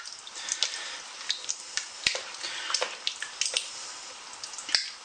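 A spoon stirring thick bean stew in a stainless steel stockpot: wet sloshing, with scattered clicks and knocks of the spoon against the pot's sides.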